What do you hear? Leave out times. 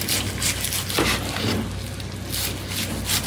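Long slicing knife carving through the crisp skin and meat of a deep-fried turkey on a wooden board: faint, scattered crunching and crackling.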